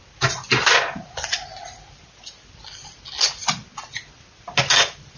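Close hand-sewing handling sounds: a short rustle about half a second in, then a few sharp clicks and snips, the loudest near the middle and another near the end, as a button on its paper card and the needle and thread are handled.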